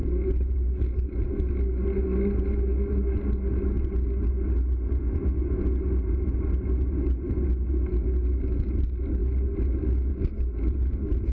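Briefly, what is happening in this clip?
Steady low rumble of wind and road noise on a bicycle-mounted camera while riding on city pavement.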